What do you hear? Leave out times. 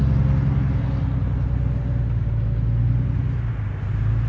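Fire engine going past.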